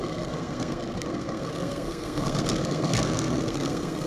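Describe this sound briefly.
Steady wind rush and tyre-on-asphalt noise on a bicycle-mounted action camera's microphone at about 40 km/h, among a group of racing bicycles.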